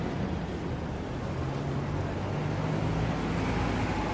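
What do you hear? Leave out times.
Busy city-intersection traffic: engines of cars, trucks and buses running in a steady din.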